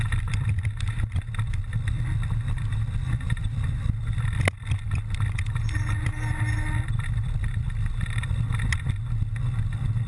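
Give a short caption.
Mountain bike riding down a rough trail: a steady low wind rumble on the microphone, with frequent clicks and rattles.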